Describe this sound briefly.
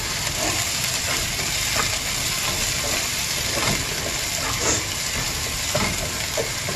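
Chopped onions and spice masala sizzling in hot oil in a pan while a spoon stirs and scrapes them, with many short scrapes and taps.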